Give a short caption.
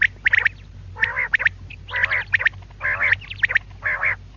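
Female quail calling over and over.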